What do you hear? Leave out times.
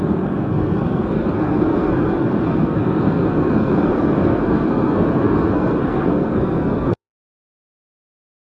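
Steady rush of airflow noise over a radio-controlled glider's onboard camera as it glides with its motor off.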